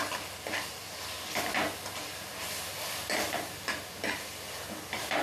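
Steel ladle scraping and knocking against the sides and bottom of an aluminium pressure cooker as an onion-tomato spice masala is stirred while it fries, with a faint sizzle underneath. The scrapes come irregularly, several over a few seconds.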